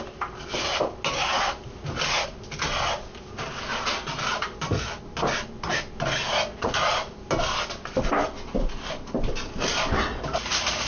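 Wooden spatula stirring raw peanuts and still-unmelted granulated sugar in a frying pan: repeated gritty scraping strokes with occasional knocks against the pan.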